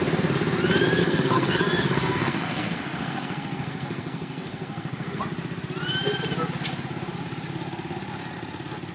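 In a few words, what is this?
engine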